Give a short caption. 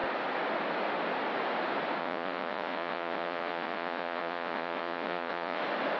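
Pacific Ocean surf washing steadily against the shore, a continuous hiss of breaking water that swells and eases only slightly.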